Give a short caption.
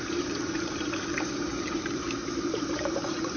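Faucet running in a steady stream into a sink already full of water, the stream pouring over a capuchin monkey's head and hands.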